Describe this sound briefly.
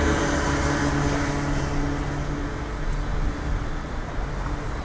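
City street traffic in binaural audio: vehicles running by with a steady low rumble.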